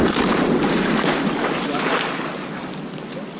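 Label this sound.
water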